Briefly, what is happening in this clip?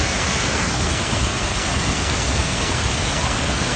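Snowmelt mountain stream rushing over boulders: a steady, unbroken wash of whitewater.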